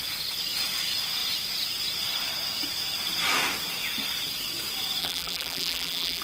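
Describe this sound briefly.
Steady chorus of forest insects: a shrill, continuous drone in two high pitches.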